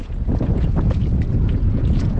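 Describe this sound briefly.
Wind buffeting the microphone over choppy open sea.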